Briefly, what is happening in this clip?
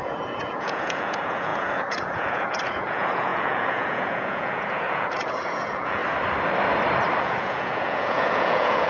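Airbus A220-300's Pratt & Whitney PW1500G geared turbofan engines on final approach.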